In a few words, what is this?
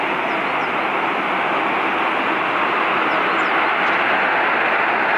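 jet engine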